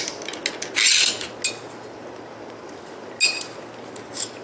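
Stainless steel spinal instruments clicking and clinking: a sharp click at the start from the torque-limiting T-handle driver tightening a set screw to 90 inch-pounds, then a scraping clatter about a second in and a few lighter clinks as the driver and counter-torque tube are lifted out of the spine model.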